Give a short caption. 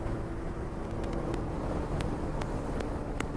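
Motorcycle engine running steadily at cruising speed, its note holding nearly even, over a dense low road-and-wind rumble.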